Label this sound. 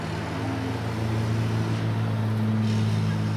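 traffic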